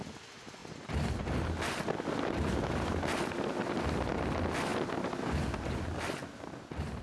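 Heavy wind buffeting the microphone from a bass boat running fast over choppy water, with a deep pulsing rumble underneath. It comes in loud about a second in and eases near the end.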